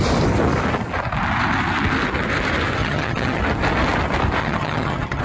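Wind buffeting the microphone over a steady rush and splash of water along the hull of a sailboat under way in choppy water.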